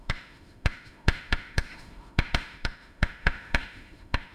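Chalk tapping and scratching on a chalkboard as words are written: a run of sharp, irregular taps, about three a second, with faint scraping between them. The last tap is the loudest.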